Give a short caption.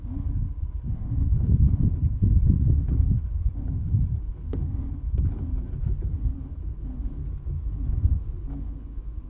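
Wind buffeting the microphone: a low, uneven rumble that swells and dips, with a few sharp clicks of small metal parts being handled.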